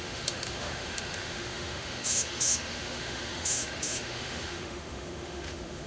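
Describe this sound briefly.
Aerosol spray paint can sprayed in short bursts.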